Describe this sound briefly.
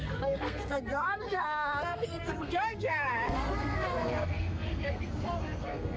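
Several people chattering and calling out in lively, excited voices.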